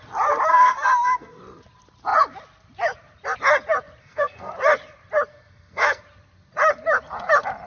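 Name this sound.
dog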